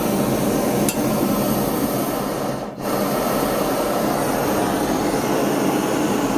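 Small handheld gas torch burning with a steady hiss while it heats a tiny silver contact to melt it into a bead. The flame dips briefly about two and a half seconds in.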